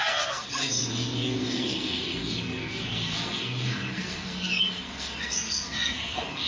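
Green-cheeked conures giving short, scattered chirps, with a brief squawk near the start. A low steady hum runs underneath for much of the time.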